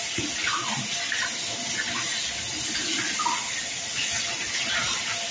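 Kitchen faucet running steadily into a stainless steel sink, with light splashing as raw chicken in a bowl is rinsed under the stream.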